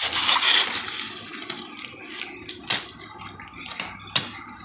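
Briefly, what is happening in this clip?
Fresh bamboo shoots being peeled with a knife: the dry husks rustle and crackle, with several sharp knife strikes.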